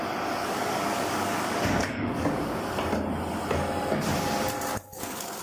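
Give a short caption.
Double J wire hook bending and welding machine running, a continuous dense mechanical clatter with knocks from its forming tooling.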